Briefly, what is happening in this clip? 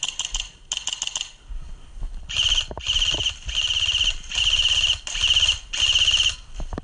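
Airsoft rifle firing rapid full-auto bursts.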